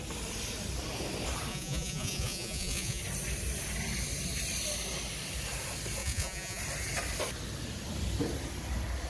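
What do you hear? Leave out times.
Wash mitt scrubbing a foam-covered car's bodywork and tyre with wet swishing strokes, over a steady hiss and low rumble.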